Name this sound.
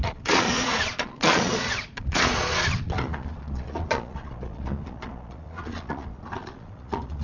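impact driver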